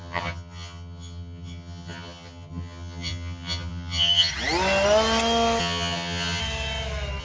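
Electric motor and propeller of a foam RC triplane: a few light ticks, then a quickly rising whine about halfway through as the throttle opens for take-off. The whine holds steady and eases slightly near the end.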